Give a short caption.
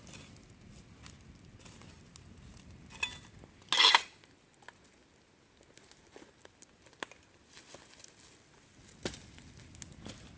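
Wood campfire burning with a low steady rush and scattered crackling pops, mixed with occasional metal clinks and scrapes from a folding steel military shovel.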